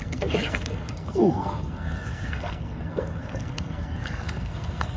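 Water gurgling and splashing at the surface where a hooked smallmouth bass is being played on a spinning rod, with small scattered clicks and a short "ooh" about one and a half seconds in.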